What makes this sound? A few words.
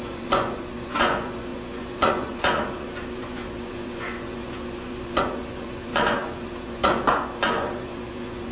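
knocking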